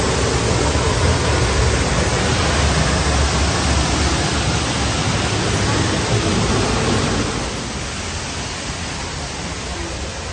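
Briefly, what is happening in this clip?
Düden waterfall pouring down, a loud, steady rushing of falling water heard from right behind the curtain of water.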